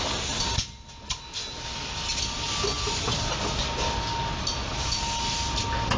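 Car assembly-line machinery noise: a steady hiss and low rumble with a thin high whine. A sharp click comes about half a second in and another near the end, each followed by a brief lull.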